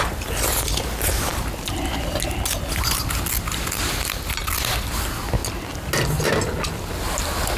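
Eating sounds at a shared seafood stew: scattered sharp clicks and clinks of metal tongs and chopsticks against a wide metal pan, with chewing and slurping, over a steady low rumble.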